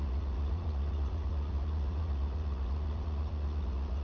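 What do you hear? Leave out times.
Tow truck engine idling steadily: an even, low drone.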